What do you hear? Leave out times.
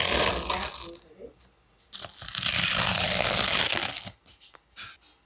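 Masking tape being peeled off the edges of a painted canvas, in three long tearing pulls with crinkling as the tape is handled.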